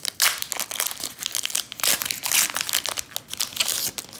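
Foil wrapper of a Pokémon Champions Path booster pack crinkling and tearing as it is ripped open by hand, a quick run of sharp crackles.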